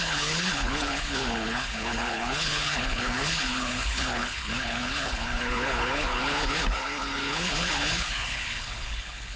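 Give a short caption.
Dirt bike engine revving hard up and down with the throttle as the bike is ridden fast over a dirt track, close to the microphone with wind noise.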